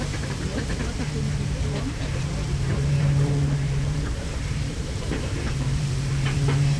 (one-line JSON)
{"title": "Berlin Wall of Sound, ducks n geese 080909", "latitude": "52.40", "longitude": "13.49", "altitude": "43", "timezone": "Europe/Berlin"}